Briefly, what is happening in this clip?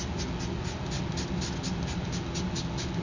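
Sponge applicator rubbing PanPastel into paper in quick back-and-forth strokes.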